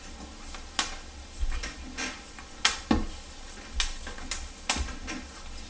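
Light, irregular clicks and taps of fishing line and a wooden dowel being handled as the leader is wrapped around them by hand, over a faint low rumble.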